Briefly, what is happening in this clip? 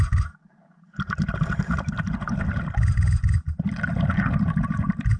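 Underwater sound of a diver's breathing.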